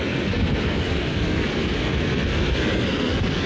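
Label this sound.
ocean surf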